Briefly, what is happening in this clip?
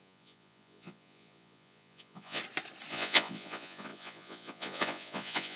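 Sheet of paper being handled close by: a few faint clicks.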